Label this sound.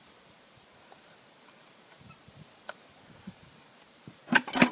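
hoof rasp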